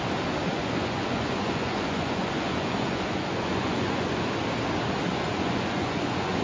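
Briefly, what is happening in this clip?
A broad, low waterfall and its rapids pouring over boulders: a steady, unbroken rush of water.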